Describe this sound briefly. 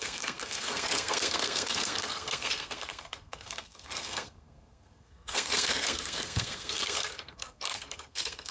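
Hands rustling and crinkling candy packaging, with scattered small clicks and taps as hard candies and little sugar figures are picked up and set on a gingerbread house. It comes in bursts.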